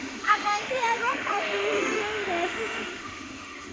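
People talking, with voices coming and going over steady outdoor background noise.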